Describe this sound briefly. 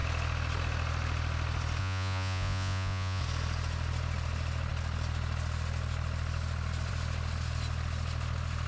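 Allis-Chalmers 200 tractor engine running steadily.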